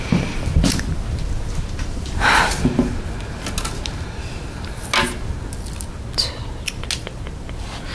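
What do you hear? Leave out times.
A few short swishes of paper worksheets being laid down on school desks, with small handling clicks between.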